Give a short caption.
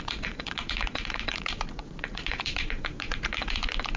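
Typing on a Luminkey Magger 68 HE Hall effect keyboard, its switches, plate and PCB dampened with layers of silicone: soft, quiet keystrokes in a fast steady run.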